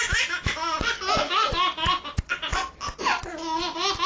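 A baby laughing and giggling in gleeful bursts over a run of sharp hand claps, about three a second.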